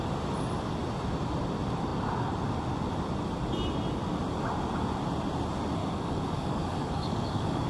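Steady road traffic noise of a busy city street, a continuous low rumble of passing vehicles.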